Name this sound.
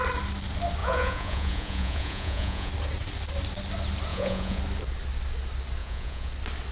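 birds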